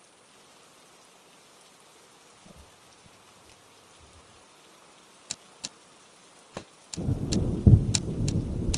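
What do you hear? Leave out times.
Rain and low rolling thunder, with laptop keys clicking at an uneven pace over them.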